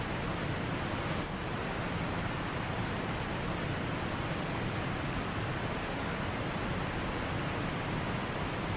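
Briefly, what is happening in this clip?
Steady, even rushing noise with no distinct events and no change in level.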